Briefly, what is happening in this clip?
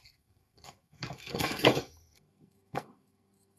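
Small metal parts being handled: a threaded rod, nuts and washers clinking and rattling against the wooden arms and bench as they are fitted. Scattered single clicks.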